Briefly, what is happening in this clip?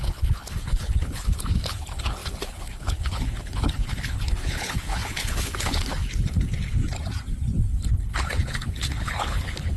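Water sloshing and splashing as a person wading waist-deep in a muddy pond gropes with her hands in the water and mud for fish. There are irregular small splashes over a steady low rumble.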